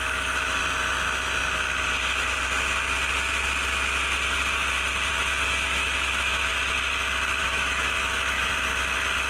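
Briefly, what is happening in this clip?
Paramotor engine and propeller running steadily in cruising flight, with a constant rush of air past the microphone.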